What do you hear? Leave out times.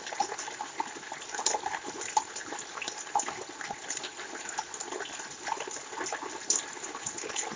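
Steady rain falling, with many irregular ticks of drops landing close by.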